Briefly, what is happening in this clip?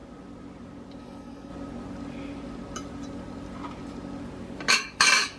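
Metal utensil clinking and scraping against dishes as scrambled egg is served.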